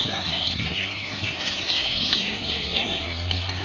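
Birds chirping with many quick, sweeping calls, over a low, steady hum from an electric multiple-unit local train approaching slowly; the hum grows a little stronger in the second half.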